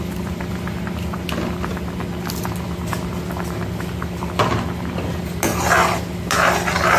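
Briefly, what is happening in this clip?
Steel spoon stirring and scraping round an iron kadhai of thickening milk being reduced to mawa.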